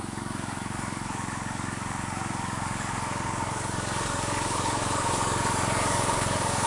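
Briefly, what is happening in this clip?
Small engine of a walk-behind paddy reaper running steadily as it cuts through standing rice.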